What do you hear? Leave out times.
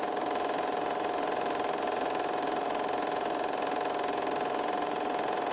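Film projector running.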